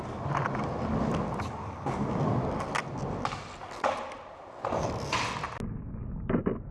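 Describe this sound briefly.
Skateboard wheels rolling over a concrete skatepark surface, with several sharp clacks of the board hitting the ground.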